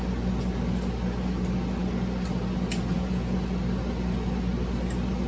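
A steady low hum, with a few faint soft clicks.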